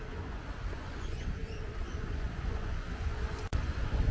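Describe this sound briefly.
Street ambience: a steady rumble of road traffic, heaviest in the low end.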